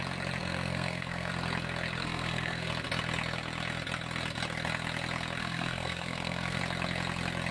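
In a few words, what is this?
tractor engine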